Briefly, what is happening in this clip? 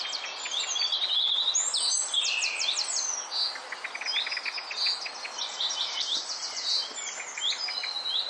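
Songbirds chirping and trilling, many short calls overlapping.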